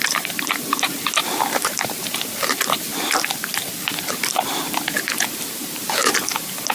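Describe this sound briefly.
Boxer dog gnawing and chewing a bully bone: a steady run of irregular clicks and crunches from teeth working the chew.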